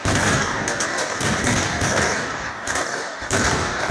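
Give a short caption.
Mascletà: a dense, unbroken barrage of ground-level firecracker bangs (masclets).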